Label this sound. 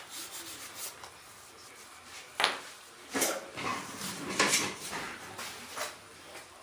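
sanding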